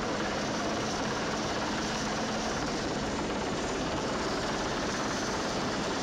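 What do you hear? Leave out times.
Coast guard helicopter hovering low overhead: very loud, steady rotor and engine noise.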